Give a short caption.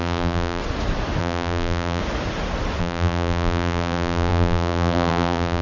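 Wind buffeting the microphone in gusts over a steady wash of surf.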